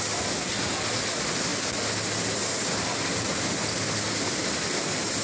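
TPMI 2400 SS automatic case packer running at speed: a steady, dense rush of machine and conveyor noise with no pauses.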